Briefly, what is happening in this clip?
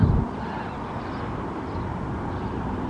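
Wind buffeting the microphone: an uneven low rumble.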